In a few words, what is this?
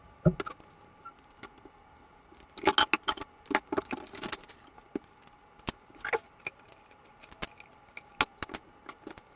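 plastic cup handling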